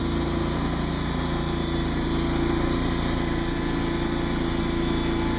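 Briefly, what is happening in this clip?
Engine of a TimberGriz portable band sawmill running steadily under load as its band blade cuts through a red cedar cant.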